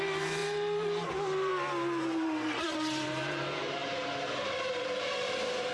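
Renault Espace F1's 3.5-litre Renault Formula One V10 running hard on track. The pitch drops sharply at gear changes about a second and a half and two and a half seconds in, then climbs slowly as it pulls through the next gear.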